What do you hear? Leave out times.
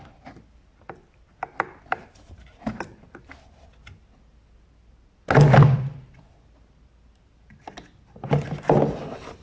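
Plastic air filter housing of a Renault Megane 4 1.5 dCi being handled: a series of clicks and knocks as the lid is unclipped and the panel filter is lifted out and set back into the box.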